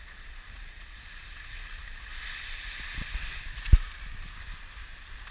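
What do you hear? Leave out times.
Skis sliding and carving on packed snow: a steady hiss that swells and fades with the turns, over a low wind rumble on the microphone. A few short sharp knocks stand out.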